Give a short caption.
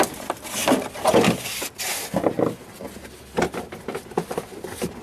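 Plastic wheel arch liner fasteners and liner being worked loose. There are scattered sharp clicks as the clips are pried out with pliers.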